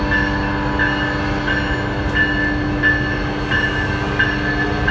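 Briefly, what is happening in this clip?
RTD A Line electric commuter train running past on the rails.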